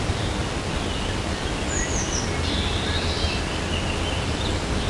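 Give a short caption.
Small birds chirping and singing in quick, scattered phrases over a steady low background rumble.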